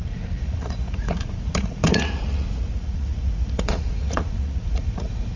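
Scattered light clicks and taps from small-scale bench work, about eight in all, the sharpest a little over one and a half seconds in, over a low steady hum.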